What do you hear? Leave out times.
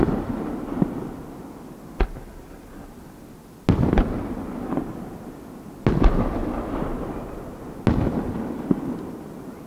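Aerial firework shells bursting.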